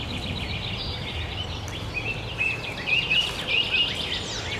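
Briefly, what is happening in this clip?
Songbirds singing, with many overlapping quick chirps and trills.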